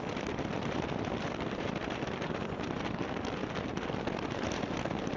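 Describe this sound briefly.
Steady rush of wind across the microphone and water rushing along the hull of a Maxi 72 racing yacht under sail.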